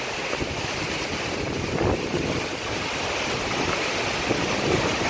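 Gusty wind blowing through the trees and buffeting the microphone with a low rumble.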